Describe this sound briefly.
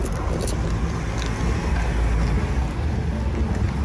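Town street ambience: a steady low rumble of traffic and wind on the microphone while walking.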